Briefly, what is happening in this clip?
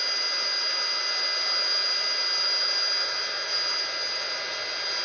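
Electric balloon pump running with a steady motor whine as it inflates a latex balloon.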